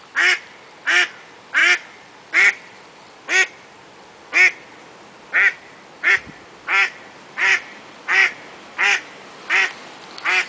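A hen duck quacking in a long, regular series of about fifteen short quacks, a little under a second apart, stopping near the end. She is calling out to wild ducks that have just arrived on a nearby pond.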